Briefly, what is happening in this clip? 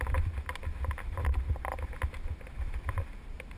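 Skis turning through deep powder snow: a steady low rush of wind on the microphone, with irregular swishes and thumps as the skis and poles hit and spray the snow.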